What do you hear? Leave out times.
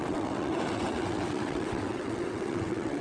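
Ocean surf breaking on the shore.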